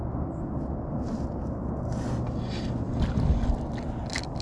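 Shimano Vanford spinning reel being cranked to retrieve line, with irregular clicks and scrapes from handling the reel and rod, over a steady low rumble.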